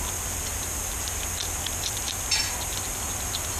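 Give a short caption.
European hedgehog eating from a dish: small irregular crunching and smacking clicks, now single, now in quick runs, over a steady low hum.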